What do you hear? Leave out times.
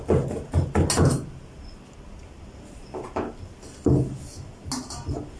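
Kitchen knife cutting through cream-filled galash (layered phyllo pastry) in an aluminium baking pan.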